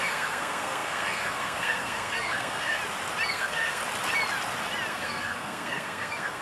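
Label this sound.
ocean waves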